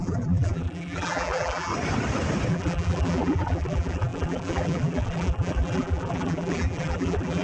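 Wind buffeting the microphone of a moving motorbike at highway speed, mixed with engine and tyre noise.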